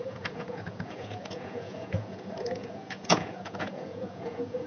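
Small clicks and taps of a screwdriver and plastic speaker parts being handled on a workbench, with one sharper knock a little after three seconds in.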